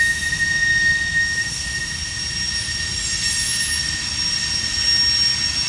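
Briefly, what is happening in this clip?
Freight train cars, mostly covered hoppers, rolling past with a steady rumble and clatter of wheels on rail.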